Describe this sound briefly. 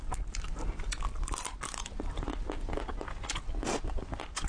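A person biting and chewing pieces of shellfish in chili sauce, with many sharp crunches and cracks throughout.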